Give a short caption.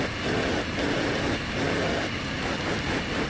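A spinning wheel on a belt-driven lathe shaft running and rubbing against the outside of a turned wooden bowl, a steady whirring hiss that swells and dips irregularly as the bowl is worked against it.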